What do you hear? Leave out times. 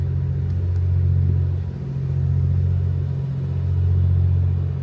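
Diesel generator engines of the Twilight Express Mizukaze, a hybrid diesel-electric train, running with a steady low drone as the train pulls slowly away.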